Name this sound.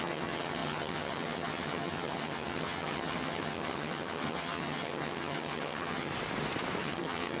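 rain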